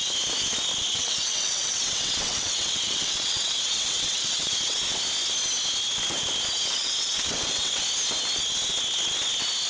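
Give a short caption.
A barrage of bottle rockets firing without pause: a dense, steady screech of many overlapping high whistles that glide up and down, over constant crackling pops.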